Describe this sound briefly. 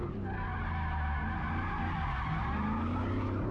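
Drift car's engine revving up and down again and again as it slides through the corners, with the tyres squealing almost throughout.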